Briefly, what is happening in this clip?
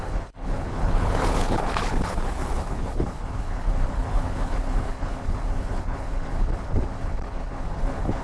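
Express bus driving, its engine and road noise heard from inside the cabin as a steady low rumble.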